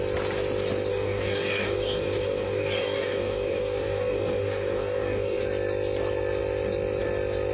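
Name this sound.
hamster cage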